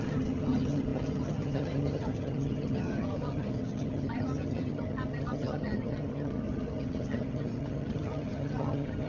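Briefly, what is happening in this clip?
Volvo B9TL double-decker bus's 9.4-litre six-cylinder diesel engine and driveline droning, heard inside the upper deck.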